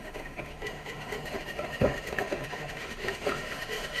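Water poured from a small glass measuring cup into a glass bowl of dry seasoning and cornstarch, with a wire whisk stirring against the glass; faint, with a light tap about two seconds in.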